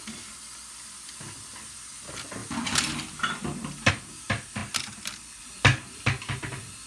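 Plastic toy trike being handled and knocked against a wooden floor: a quiet stretch, then a run of sharp knocks and clicks with some scraping, the loudest knock a little after five and a half seconds in.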